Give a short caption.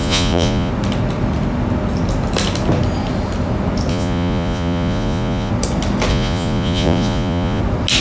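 Light plastic clicks and taps from a hot air brush being handled and turned in the hand.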